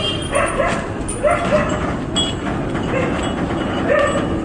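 A dog barking repeatedly in short yaps, often in quick pairs.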